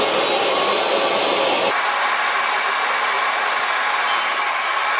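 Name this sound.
motor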